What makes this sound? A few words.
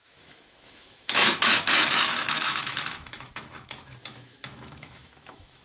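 wooden door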